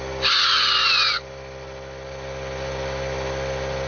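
Cordless drill run in one burst of about a second, its whine falling in pitch, while a bit is being set in the chuck. A steady low hum runs underneath.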